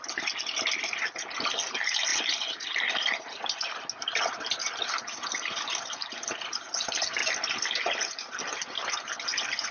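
Chicken and vegetable stir fry with soy-based sauce sizzling in an electric skillet: a steady hiss with crackles, while a spatula stirs and scrapes through the food.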